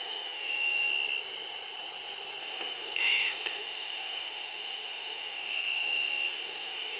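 Evening insect chorus of steady, high-pitched trilling, with a few shorter calls coming and going over it.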